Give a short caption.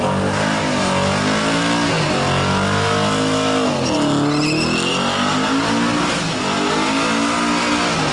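Supercharged, methanol-fuelled engine of a Holden Commodore ute doing a burnout, revving up and down again and again at high revs. The spinning rear tyres squeal on the pad at times.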